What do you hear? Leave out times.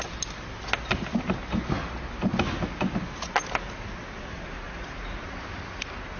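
Car ignition key and its dangling metal keyring jangling and clicking at the steering column, a cluster of small rattles over a low steady rumble.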